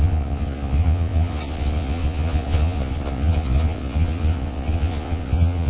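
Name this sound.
boat engine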